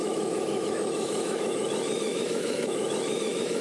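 Radio-controlled scale 6x6 dump truck running: a steady, loud, engine-like drone with a rapid pulsing and a thin high whine.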